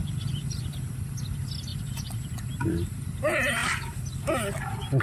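A macaque gives a brief high squeal just after three seconds in, over faint clicking as hands pick through a handful of wet winged insects.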